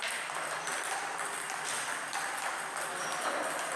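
Table tennis rally: the ball clicks sharply off the rubber paddles and the table several times a second, over steady room noise.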